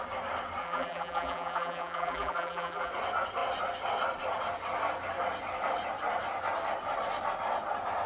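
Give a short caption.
Tinplate toy electric trains running on metal track: a steady whir and rattle of motors and wheels.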